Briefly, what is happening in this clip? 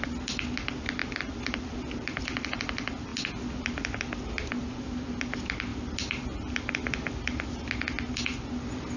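Light, faint clicking taps in quick irregular clusters, the sound of typing, over a faint steady hum.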